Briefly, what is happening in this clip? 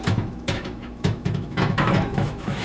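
Wire oven racks being shifted inside an open oven, together with a metal baking sheet.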